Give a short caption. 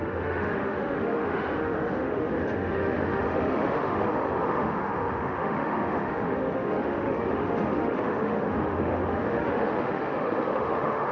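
Jet airliner taking off, its engines making a steady loud roar with a high whine that slowly falls in pitch as the Airbus A320-family jet climbs away.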